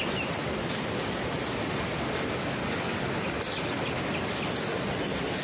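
An insect trilling in a steady, high, faintly pulsing note over quiet outdoor ambience. It stops about two-thirds of the way through, and a few short brushing rustles follow.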